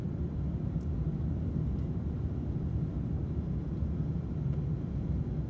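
Steady low rumble of an Airbus A350-900's Rolls-Royce Trent XWB engines and rushing airflow, heard inside the passenger cabin during the climb after takeoff.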